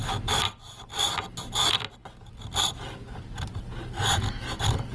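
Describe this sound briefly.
Bandsaw running and cutting through a walnut rifle stock to separate the cheekpiece.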